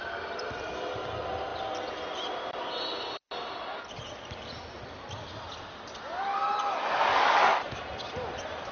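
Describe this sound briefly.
Live basketball game sound in an arena.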